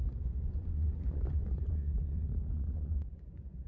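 Low, steady rumble of a 4x4 vehicle driving, heard from inside its cabin. It drops in level about three seconds in.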